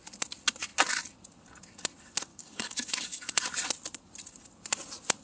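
Plastic wrapping on a steak being slit with a knife and peeled off: irregular sharp clicks and short crinkling tears of the plastic.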